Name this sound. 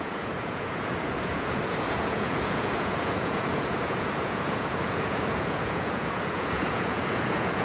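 ocean waves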